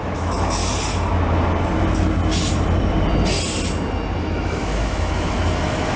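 Locomotive-hauled double-deck passenger train passing close along a station platform: a steady deep rumble and rolling wheel noise, with short sharper bursts of wheel noise every second or so.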